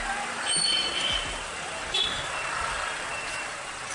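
Street traffic noise heard from a slow-moving motorcycle, with faint distant voices and a sharp click a little over two seconds in.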